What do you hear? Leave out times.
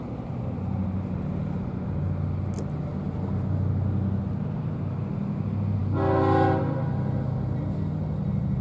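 GE diesel locomotives approaching under power, with a steady low engine drone.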